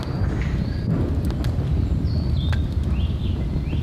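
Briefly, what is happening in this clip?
Wood fire burning in a small camp grill: a steady rush of flames with frequent sharp crackles and pops.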